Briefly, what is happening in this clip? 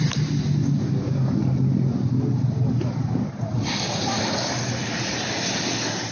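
Surf washing on the beach with wind buffeting the microphone, in slow swells.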